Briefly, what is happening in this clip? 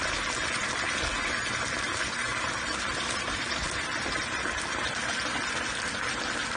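Beans simmering in their liquid in a nonstick frying pan: a steady bubbling sizzle that slowly grows quieter.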